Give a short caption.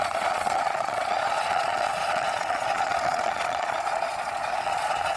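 Plastic toy motorbike being pushed by hand along rough stone, its wheels giving a steady grinding whir with small rattling clicks.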